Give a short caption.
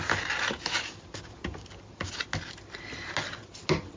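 Paper scraps being torn and handled by hand: quiet scattered rustles and short tearing crackles.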